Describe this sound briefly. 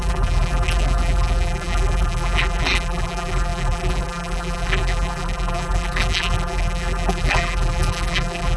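Chopsticks and a metal ladle clinking and tapping against ceramic bowls and a plate while noodle soup is served.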